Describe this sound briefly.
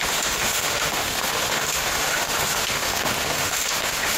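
Live fish stirring and splashing in a shallow metal basin of water over a steady hiss, with a few sharper splashes or knocks.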